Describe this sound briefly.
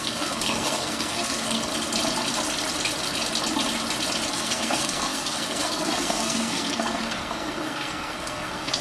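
Bathroom sink faucet running in a steady stream, the water pouring into the basin and splashing off cupped hands. The hiss brightens and dulls over time.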